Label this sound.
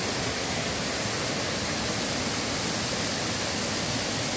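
waterfall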